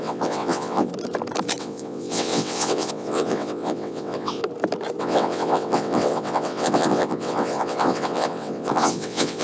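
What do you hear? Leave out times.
Hand tools working the mounting nuts of a clutch master cylinder from under a truck's dashboard: irregular small metallic clicks and clinks, bunched in quick runs, over a steady hum.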